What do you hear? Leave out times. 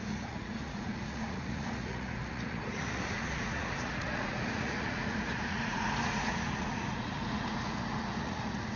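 Steady hiss of a garden sprinkler spraying water, over a steady low hum.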